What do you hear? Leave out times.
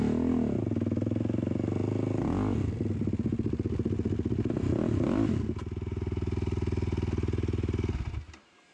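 Quad ATV engine running and revving up and down along a rough dirt trail, with knocks and clatter as it bounces over bumps.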